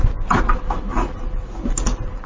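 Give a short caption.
Computer keyboard being typed on: irregular runs of quick key clicks, with a few single louder clicks between them.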